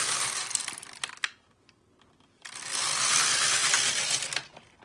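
Silver Reed LK150 mid-gauge knitting machine carriage pushed across the needle bed, rattling and clicking as it knits two rows of tuck stitch: one pass ends about one and a half seconds in, and a second pass of about two seconds follows after a short pause.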